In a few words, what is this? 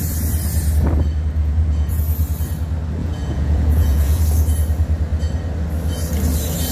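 diesel locomotive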